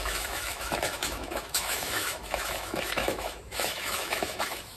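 Wire whisk beating lumpy cornbread batter in a plastic mixing bowl: a soft wet swishing with irregular light clicks of the whisk against the bowl.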